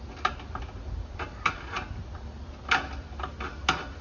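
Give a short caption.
Pliers clicking and ticking on metal as a brass nut is worked tight on a propane patio heater's burner assembly.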